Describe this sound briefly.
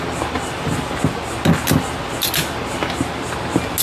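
Scattered sharp clicks and snaps of plastic connector housings being broken off a circuit-board backplane with pliers to bare its gold-plated pins.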